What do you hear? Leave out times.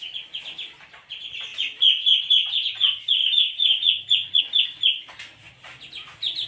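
Ducklings peeping, in repeated runs of short high calls.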